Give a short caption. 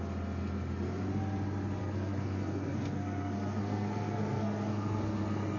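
Cat D5 bulldozer's diesel engine running while the dozer works, heard from inside the cab.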